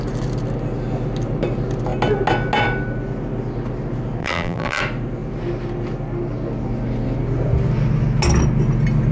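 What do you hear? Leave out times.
Scattered clinks and knocks of a spoon and plate against a stainless steel pot as dry ingredients are tipped into water, over a steady low hum.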